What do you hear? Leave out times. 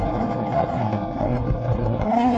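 Chevrolet Corvette V8 heard from inside the cabin, accelerating hard through the gears.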